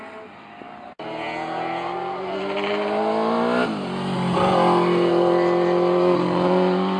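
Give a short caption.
Classic racing motorcycle engines accelerating past, their pitch climbing through the gears.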